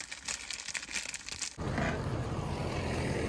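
A terrier puppy rummaging with its head in a crisp packet, the plastic crinkling. About one and a half seconds in it cuts to the steady rumble of a tractor pulling a livestock trailer along a gravel track.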